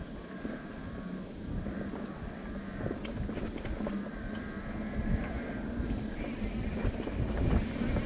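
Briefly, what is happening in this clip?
Mountain bike ridden over a rocky trail: wind rushing on the microphone.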